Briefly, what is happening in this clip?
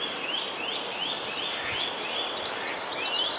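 Small songbirds singing.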